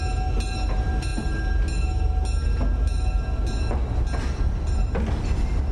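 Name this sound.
train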